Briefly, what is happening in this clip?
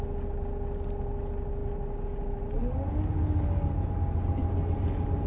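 Car engine and road noise heard from inside the cabin, a steady hum while the car rounds the junction.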